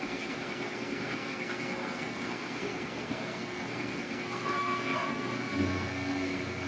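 Steady mechanical rumble of the old mill's turning works, with a faint hum joining in about six seconds in.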